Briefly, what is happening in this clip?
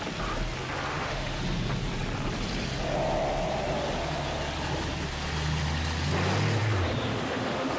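Engine of a GMC M211 army cargo truck running slowly under load in pouring rain.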